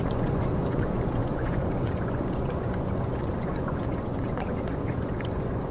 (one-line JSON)
{"title": "Lithuania, Utena, stream under ice", "date": "2013-03-16 15:45:00", "description": "frozen stream and water running under ice", "latitude": "55.50", "longitude": "25.57", "timezone": "Europe/Vilnius"}